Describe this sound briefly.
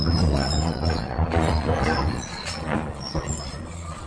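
Crawler bulldozer at work.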